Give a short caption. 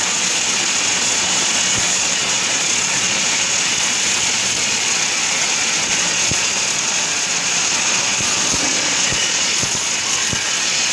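MIG welding arc crackling and sputtering steadily as a vertical-down fillet weld is run.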